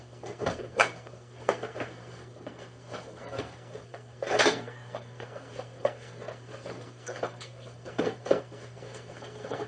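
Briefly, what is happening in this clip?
Irregular clicks, knocks and light rattles of household things being handled and rummaged through, as someone looks for a baby hairbrush.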